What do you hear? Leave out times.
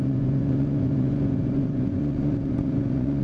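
Single-engine piston airplane's engine and propeller at full takeoff power, heard from inside the cockpit as a loud, steady drone through the takeoff roll and liftoff.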